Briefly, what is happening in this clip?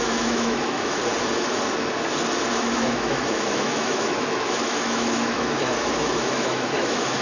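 UV flatbed inkjet printer running while printing a large plastic sheet: a steady mechanical whir from the print-head carriage and machine.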